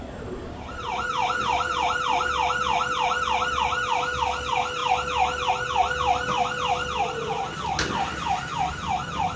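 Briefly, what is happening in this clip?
Ambulance siren in fast yelp mode.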